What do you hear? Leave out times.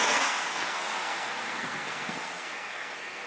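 Road traffic with emergency vehicles' engines running and passing.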